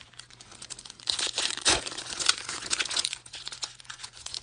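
Foil wrapper of a Panini Prizm trading-card pack being torn open and crinkled by hand. The crackling starts faintly, grows loud about a second in, with one sharp crackle near two seconds.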